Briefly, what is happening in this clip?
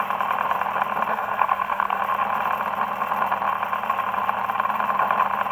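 Boat engine running steadily under way while trolling, mixed with the rush of the wake.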